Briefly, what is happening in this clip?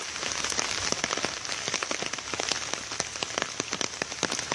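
Heavy rain falling steadily, with many sharp drop hits.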